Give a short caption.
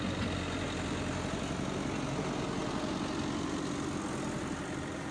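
Diesel farm tractor engine running steadily under load while pulling a trolley piled with sugarcane through a soft harvested field.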